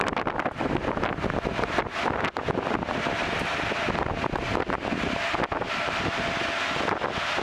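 Wind buffeting the microphone on a ship's open deck, a rough gusting rumble, with a faint steady hum underneath.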